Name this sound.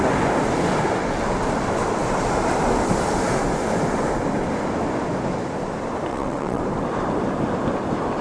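ocean waves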